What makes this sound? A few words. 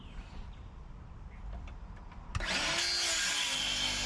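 circular saw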